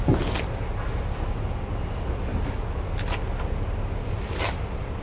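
Steady low outdoor rumble with three short, sharp knocks: the loudest comes just after the start, and two fainter ones come past the three-second mark.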